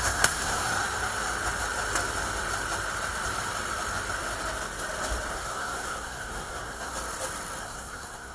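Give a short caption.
Onboard sound of a 270cc rental kart's engine running at speed, its pitch rising and falling through the corners, with a few sharp knocks.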